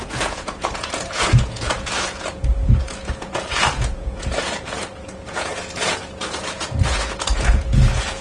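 Aluminium foil crinkling and rustling in irregular bursts as a foil parcel is pulled open with a metal fork and spoon, with light clicks of the utensils against it.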